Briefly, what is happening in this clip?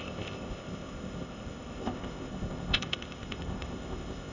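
A steady low machine hum.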